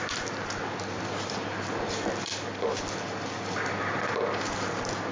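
A handful of sharp clicks and light knocks at irregular intervals as a cat plays inside a plastic stool on a tile floor, its paws and body bumping the plastic and tapping the floor, over a steady low hum.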